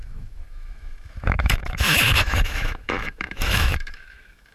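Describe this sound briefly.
Wind rushing and buffeting over a body-worn camera's microphone during a bungee jump, in two long loud rushes with a short lull between them.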